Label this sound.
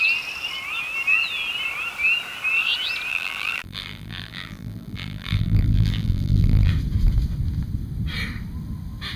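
rain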